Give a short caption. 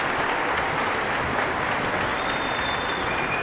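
Concert audience applauding steadily in a large hall, with a few short high whistles over the clapping.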